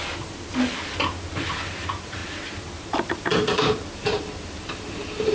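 Stainless steel sections of a VES SF-1800 electric geyser coffee maker clinking and scraping as the upper chamber is set on the base and screwed together. The loudest part is a cluster of metallic knocks with a short ring about three to three and a half seconds in.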